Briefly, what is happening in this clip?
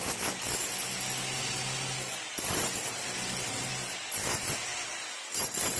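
Handheld electric wall cutter running with its blade grinding a groove into brick, a loud steady cutting noise that dips briefly several times as the blade is eased off and pressed back into the wall.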